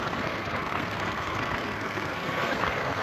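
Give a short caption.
Motorcycle engine running while riding along a city road, with a steady rush of wind noise on the microphone.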